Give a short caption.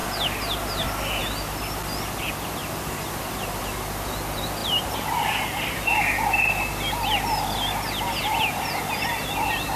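Several birds chirping and chattering.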